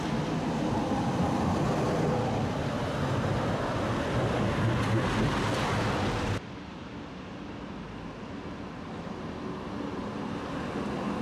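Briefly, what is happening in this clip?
Trams and road traffic on a wet street. A tram approaches amid the steady hiss of traffic. After a cut, a low-floor tram passes close by with a low rumble that swells and fades. After another cut, a more distant tram runs with a quieter, steady hum.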